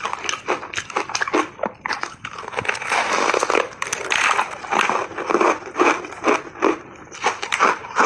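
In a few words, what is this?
ice chewing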